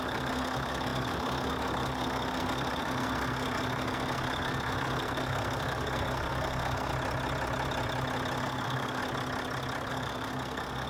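Mack R-Model truck's diesel engine idling steadily, heard up close at the open engine bay.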